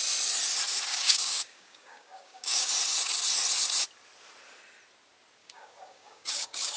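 Aerosol cleaner sprayed through its straw onto carburetor parts: a hiss of about two seconds, a second of about a second and a half, then a few short puffs near the end.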